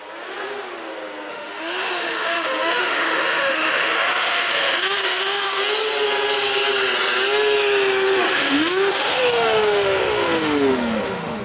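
An engine revving at high speed, its pitch wavering up and down, growing louder about one and a half seconds in, then falling steeply over the last two seconds as it fades.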